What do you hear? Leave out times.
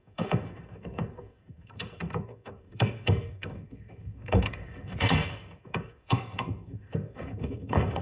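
Hand socket ratchet clicking in quick runs as the nuts on a snowthrower's rubber auger-paddle bolts are tightened, with light knocks of tools on the metal auger.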